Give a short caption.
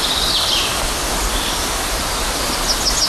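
Outdoor ambience.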